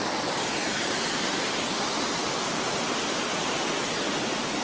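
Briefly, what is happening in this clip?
Waterfall on a mountain stream: water rushing steadily.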